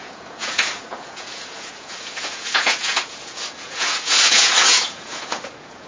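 Plastic packing wrap crinkling and rustling in several short bursts as it is pulled out of a shipping box, loudest and longest about four to five seconds in.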